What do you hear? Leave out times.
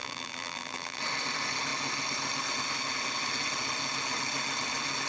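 A metal lathe running steadily with a driveshaft spinning in its chuck. It gives a constant machine hum with a steady high whine over it.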